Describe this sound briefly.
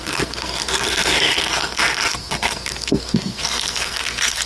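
Paper being handled and torn over a spray-painted board.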